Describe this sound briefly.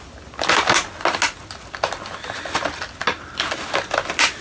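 Plastic action-figure packaging crinkling and rustling in the hands in short, irregular bursts, with small clicks, as the figure is worked free of its tray and wire twist ties.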